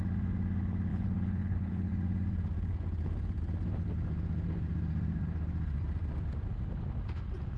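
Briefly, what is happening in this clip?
Motorcycle engine running steadily under way, heard from on the bike itself.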